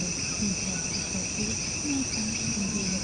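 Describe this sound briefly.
Rainforest insect chorus: a steady, high-pitched buzzing at several pitches at once.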